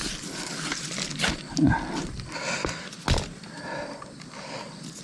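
A few sharp clicks and knocks from fishing tackle being handled close to the microphone, the loudest two about two and a half seconds in, over a faint outdoor background.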